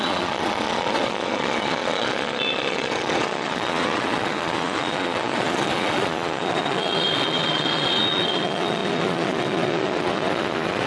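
Busy street traffic dominated by motorbikes and scooters, a steady mix of small engines and road noise heard from a rider in the middle of it. A faint high tone sounds briefly about seven seconds in.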